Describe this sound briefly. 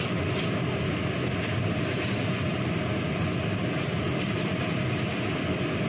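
Electric fan running with a steady whir.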